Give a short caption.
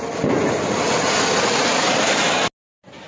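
Ground firework fountain (anar) spraying sparks with a steady hiss that grows louder.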